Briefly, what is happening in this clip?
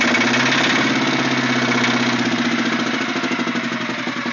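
Yanmar YSE12 single-cylinder marine diesel running at a steady idle shortly after a cold start, with a loud, even firing beat.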